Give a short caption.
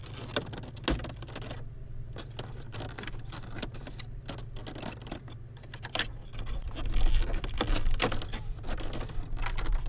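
Plastic dashboard trim of a 1992–95 Honda Civic clicking and creaking as the upper dash panel around the gauge cluster is pried loose from its clips.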